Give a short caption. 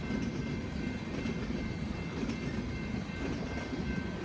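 Empty coal hopper cars rolling past.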